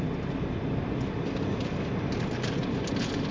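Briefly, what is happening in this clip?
4x4 vehicle driving over sand dunes: a steady rumble with scattered clicks and rattles.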